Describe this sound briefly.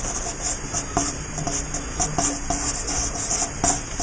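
Ink pen scratching across paper in many short, quick strokes while inking a drawing, over a steady low background hum.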